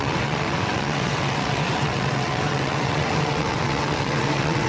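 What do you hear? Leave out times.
Heavy rain pouring onto a paved road, a steady hiss of falling and splashing water, with a steady low engine hum underneath.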